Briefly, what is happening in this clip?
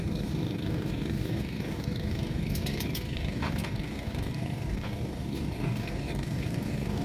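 A loud, steady engine-like low rumble, like a motor idling.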